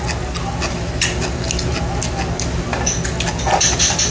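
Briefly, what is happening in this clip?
Eating sounds: chopsticks and a metal spoon click and scrape against a stainless steel bowl of barley bibimbap, with chewing and slurping.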